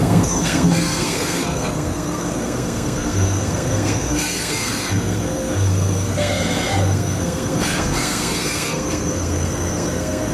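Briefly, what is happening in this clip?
Five-axis CNC machining center milling titanium (Ti-6Al-4V) in a finishing pass with an end mill, spindle at 2,000 rpm.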